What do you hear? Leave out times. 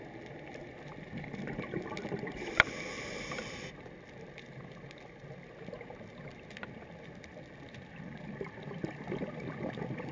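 Scuba diver's regulator breathing heard through a GoPro dive housing.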